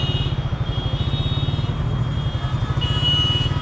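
Vento Lithium motorcycle running along at road speed, its engine a steady low, finely pulsing rumble mixed with wind noise on the microphone.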